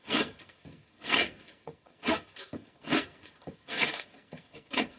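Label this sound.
gouge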